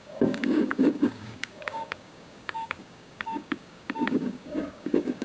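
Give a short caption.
Nokia 3510i keypad tones.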